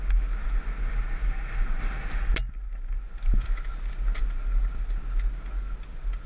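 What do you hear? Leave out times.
Mountain bike descending a rough trail with a camera on the rider: a steady low wind rumble, many scattered rattles and knocks from the bike over bumps, and a faint steady high buzz.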